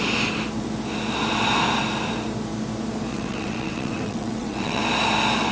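A person breathing slowly and softly, a few long breaths in and out, faint over quiet room tone.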